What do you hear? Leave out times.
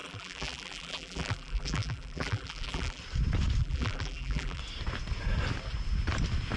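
Footsteps of a hiker walking on a dirt forest trail, a run of uneven crunching steps.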